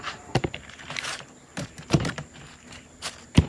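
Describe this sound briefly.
Star fruit being taken from a woven bamboo basket and dropped into a plastic colander: a series of irregular soft knocks.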